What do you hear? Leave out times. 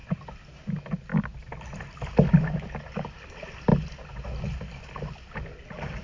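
Water splashing and lapping around a plastic sit-on-top kayak as it is paddled.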